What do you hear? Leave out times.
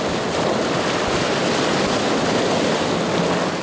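Motorboats running through rough inlet water: rushing spray and waves with wind on the microphone, over a steady engine hum.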